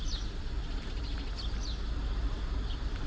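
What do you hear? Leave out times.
Small birds chirping in short, separate calls, many times over, above a steady low rumble.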